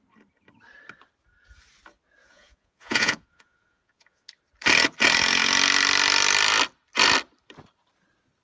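Cordless drill-driver driving a screw into pine lumber: a short burst, then a steady run of about two seconds, then a brief final burst.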